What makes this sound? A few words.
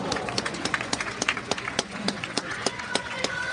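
clapping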